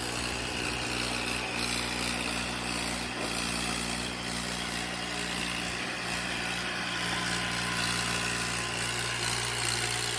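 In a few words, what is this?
tractor engine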